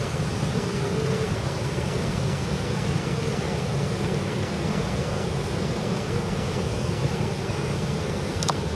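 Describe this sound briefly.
Steady low drone of an inland motor tanker's diesel engine under way, mixed with the wash of water along its hull.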